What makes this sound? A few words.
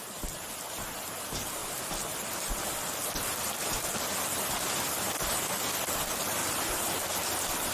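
rain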